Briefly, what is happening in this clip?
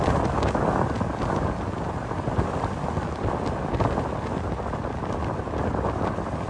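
Steady road and engine rumble heard inside a truck cab cruising at highway speed, a dull, even noise with no distinct tones.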